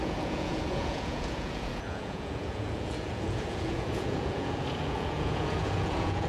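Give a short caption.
Alexandria Ramleh-line trams running past on street track: a steady rumble of the cars and their wheels on the rails, with some clacking over rail joints.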